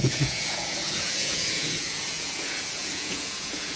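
A steady hiss that starts suddenly and holds nearly level, easing slightly toward the end.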